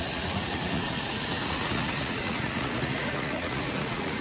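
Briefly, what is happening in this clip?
Märklin H0 model trains running on the layout: a steady whirr of small locomotive motors and wheels rolling over the track.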